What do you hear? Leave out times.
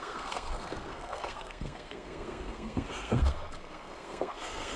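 Rushing water of shallow river rapids streaming past a canoe.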